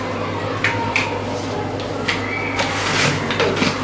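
A few light clicks and knocks as kitchen utensils and a plastic blender jar and lid are handled, over a low steady hum.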